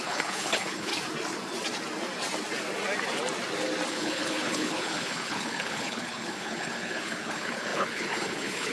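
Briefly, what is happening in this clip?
Indistinct voices over a steady rushing outdoor noise, with scattered faint clicks.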